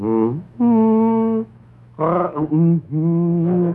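A man humming a slow lullaby tune in long held notes with short breaks between them. The tune drops lower in the second half.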